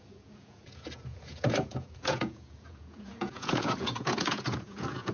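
Plastic snap clips of a refrigerator's freezer evaporator cover popping loose under a flat screwdriver. There are a few sharp clicks about one and a half seconds in, then a longer stretch of plastic cracking and scraping as the foam-backed cover is worked free and pulled out.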